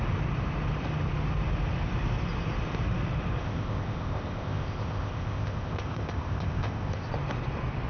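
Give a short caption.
Steady outdoor rumble and hiss, heaviest in the low end.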